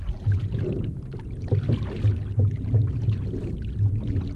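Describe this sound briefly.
Paddle strokes of a one-person outrigger canoe.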